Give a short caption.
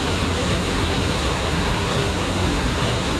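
Ferry's engine running steadily under the rush of the churning wake behind the stern, a loud, even noise with a low hum.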